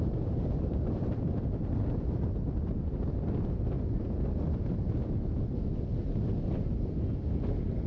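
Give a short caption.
Wind buffeting the microphone of a camera held up in an open car at road speed: a loud, steady rumble without a break.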